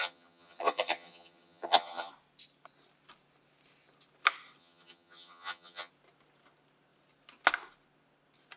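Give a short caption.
A metal screwdriver and pick clicking, scraping and prying at the small screws, bushings and metal plates of an old wooden carpet sweeper during disassembly.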